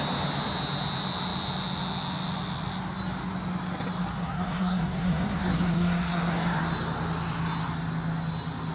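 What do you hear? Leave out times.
Cicadas singing.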